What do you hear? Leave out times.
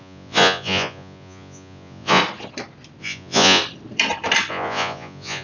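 Irregular clicks, clacks and knocks of hard plastic and metal parts being handled, as a copier's fixing assembly and hand tools are worked with by hand.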